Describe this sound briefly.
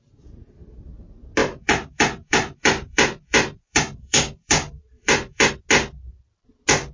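Hammer tapping small clips into the wall to hold a string of lights.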